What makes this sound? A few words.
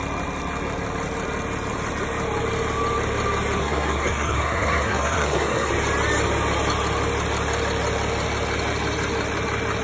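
tractor engine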